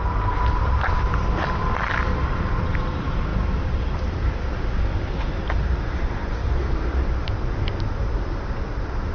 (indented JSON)
{
  "title": "Ziegelwiese Park, Halle (Saale), Germania - WLD2020, World Listening Day 2020, in Halle, double path synchronized recording: A",
  "date": "2020-07-18 19:48:00",
  "description": "WLD2020, World Listening Day 2020, in Halle, double path synchronized recording: A\nIn Halle Ziegelwiese Park, Saturday, July 18, 2020, starting at 7:48 p.m., ending at 8:27 p.m., recording duration 39’18”\nHalle two synchronized recordings, starting and arriving same places with two different paths.\nThis is file and path A:\nA- Giuseppe, Tascam DR100-MKIII, Soundman OKMII Binaural mics, Geotrack file:\nB – Ermanno, Zoom H2N, Roland CS-10M binaural mics, Geotrack file:",
  "latitude": "51.49",
  "longitude": "11.95",
  "altitude": "77",
  "timezone": "Europe/Berlin"
}